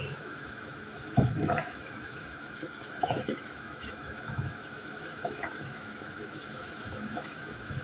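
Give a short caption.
Pot of water boiling with apple pieces and herbs, bubbling and popping irregularly over a steady faint hiss.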